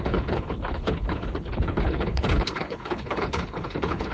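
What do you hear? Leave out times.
Rain pattering on the car's roof and windows, heard from inside the cabin: a dense scatter of soft drop ticks.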